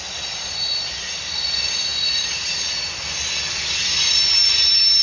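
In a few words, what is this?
train wheels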